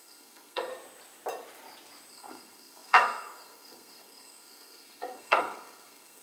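Serving utensils knocking and clinking against ceramic bowls and plates as food is dished out: about five short, sharp clinks, the loudest about three seconds in and two close together near the end.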